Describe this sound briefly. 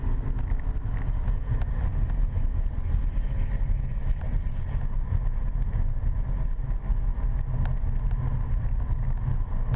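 BMW M3 E92's V8 engine and road noise heard from inside the cabin, largely buried under a heavy low rumble and vibration picked up by a camera fixed to the seat. Faint engine tones rise and fall as the car drives on.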